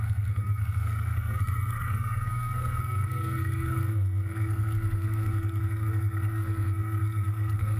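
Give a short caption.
Kawasaki Z750 inline-four motorcycle engine running on the move, with a loud low rumble over it, typical of wind on an onboard microphone.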